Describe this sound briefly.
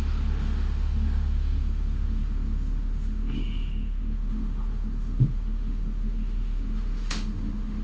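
Nuremberg U-Bahn DT1 car running along the track, heard from inside: a steady low rumble with a constant hum.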